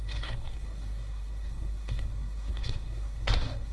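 A computer keyboard being typed on in a few scattered keystrokes, the loudest about three and a half seconds in.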